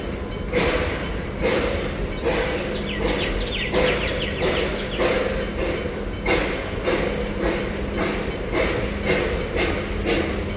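Narrow gauge NA class steam locomotive standing with steam up, pulsing in a regular beat about four times every three seconds over a steady hum. Birds chirp briefly about two and a half to four and a half seconds in.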